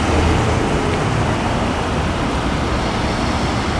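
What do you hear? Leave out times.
Steady city road traffic noise.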